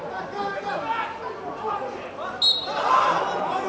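Players shouting on a football pitch, cut through about two-thirds of the way in by one short, sharp blast of a referee's whistle, the loudest sound, stopping play for a foul; the shouting swells after the whistle.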